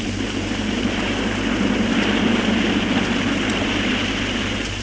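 Steady rumbling noise over a constant low hum, swelling slightly about two seconds in.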